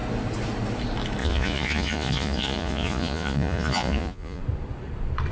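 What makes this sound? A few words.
pouring water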